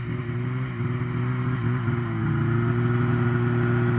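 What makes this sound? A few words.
snowmobile engine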